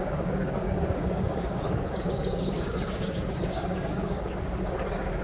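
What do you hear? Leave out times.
Birds chirping over a steady low rumble in open country.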